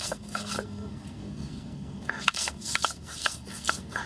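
Dried red chillies and salt being crushed and ground on a flat stone slab with a hand-held grinding stone (sil-batta): an uneven series of gritty stone-on-stone scrapes and crunches.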